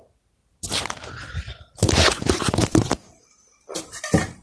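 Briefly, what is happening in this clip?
Kitchen knife cutting through a raw onion on a plate, a string of short crunchy cuts.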